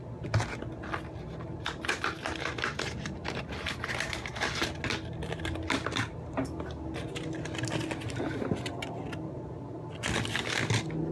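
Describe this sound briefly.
Clear plastic blister pack of replacement atomizer coil heads crackling and clicking as it is handled and opened.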